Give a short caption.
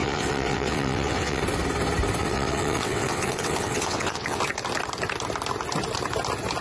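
Small engine of a homemade motorised pontoon boat running.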